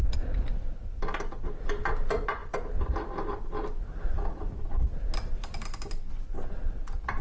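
Hand ratchet wrench clicking in short runs, mixed with metal tool clinks, as a stud puller is worked on a rusted cylinder stud in an aluminium motorcycle crankcase.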